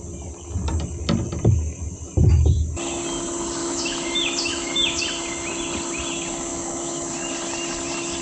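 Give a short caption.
Summer outdoor ambience.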